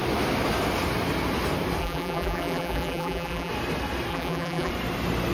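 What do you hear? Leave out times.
SEPTA Market–Frankford Line subway train running on the track in the underground station: a steady rail noise that holds an even level.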